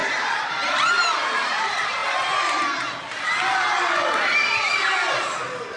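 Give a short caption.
A gym crowd, many of them children, shouting and cheering over one another at a youth basketball game.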